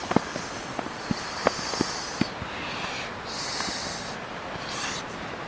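A person blowing breaths by mouth into the valve of an inflatable camping pillow: several airy puffs, each up to about a second long. A few small clicks follow near the end.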